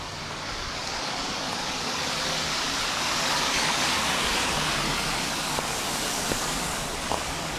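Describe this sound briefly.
A car passing on the wet street.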